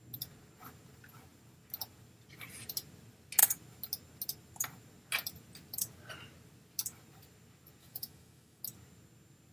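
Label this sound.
computer mouse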